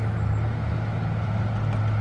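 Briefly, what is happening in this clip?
Heavy construction machine's diesel engine running steadily.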